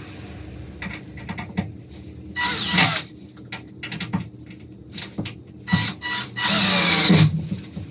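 Cordless drill running into a wooden frame in two bursts: one about two seconds in, and a longer, louder one near the end that peaks just before it stops. Two short blips of the trigger and light knocks of the tool on wood come between.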